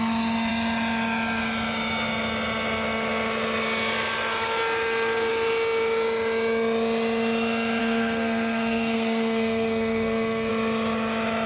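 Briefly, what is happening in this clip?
Align T-Rex 600 radio-controlled helicopter running at a steady head speed as it lifts off and flies about. It gives a loud, even whine of constant pitch, with slow sweeping shifts in tone as it moves.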